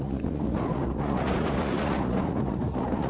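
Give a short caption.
Wind buffeting the camera's microphone: a loud, steady low rumble with gustier stretches throughout, with faint voices underneath.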